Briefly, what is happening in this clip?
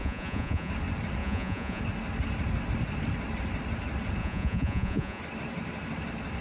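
Double-deck electric train standing at the platform with a steady hum from its equipment.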